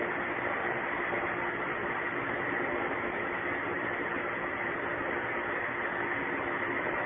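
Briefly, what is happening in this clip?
Steady, even hiss with a faint low hum underneath and no distinct events: the background noise of a security camera's audio recording.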